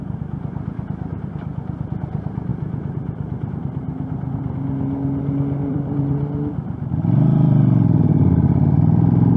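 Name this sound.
motorcycle engine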